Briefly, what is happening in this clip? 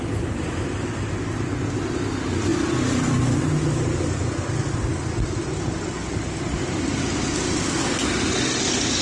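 Street ambience with steady road traffic noise from vehicle engines.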